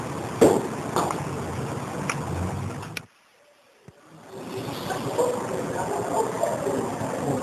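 Room background noise with a few sharp light knocks, cut off abruptly to about a second of silence at an edit. After that, open-air background noise fades back in with faint voices.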